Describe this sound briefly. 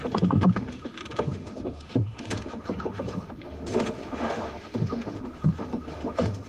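Irregular knocks, clicks and rustling of fishing gear being handled aboard a small boat, with a few sharper knocks against the hull.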